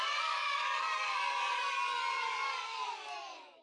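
A group of children cheering and shouting together in one long held cheer that starts abruptly, sags slightly in pitch and fades out near the end.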